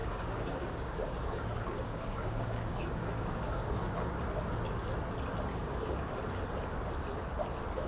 Ein Tag an meinem Fenster - 2020-03-23
23.03.2020
Die Bundesregierung erlässt eine Verordnung über vorübergehende - zunächst bis 19.04.2020 - geltende Ausgangsbeschränkungen zur Eindämmung der Verbreitung des neuartigen Coronavirus SARS-CoV-2 in Berlin.
Das Klangumfeld wird sich ändern, gewaltig.
Dies ist ein Versuch einer Dokumentation...
Tag 1
heima®t - eine klangreise durch das stauferland, helfensteiner land und die region alb-donau